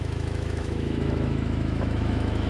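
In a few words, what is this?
engine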